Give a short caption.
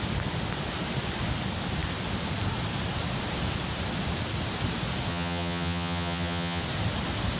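Niagara Falls rushing over the brink close up.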